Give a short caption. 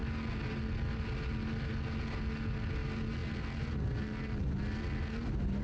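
High-performance offshore powerboat engines running at speed, a steady engine drone mixed with rushing water noise.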